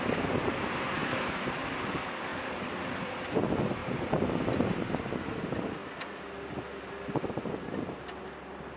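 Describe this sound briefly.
Moving bus heard from an open side window: engine and road noise with wind buffeting the microphone, and a few short knocks.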